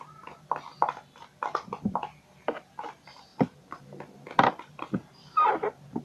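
Plastic spoon stirring and slapping thick, sticky slime in a plastic tub: an irregular string of wet clicks and smacks as the slime clumps and pulls from the spoon, the mixture nearly set.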